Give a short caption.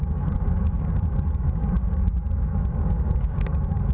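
Steady, loud wind rumble on the microphone of a bike-mounted action camera riding at racing speed in a bunch of road cyclists.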